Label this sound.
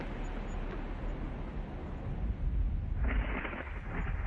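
rumble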